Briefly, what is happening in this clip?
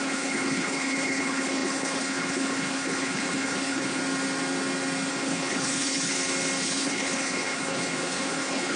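Centrifugal finishing machine running with a steady hum of several held tones over a hiss.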